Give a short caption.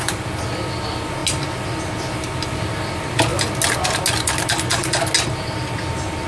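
Chopsticks beating eggs in a stainless steel bowl.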